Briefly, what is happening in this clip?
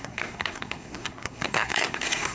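Plastic cat-treat pouch crinkling and tearing as it is handled and opened.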